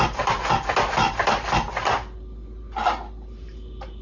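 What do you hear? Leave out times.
Rapid-Prep Mandoline's plunger pumped quickly.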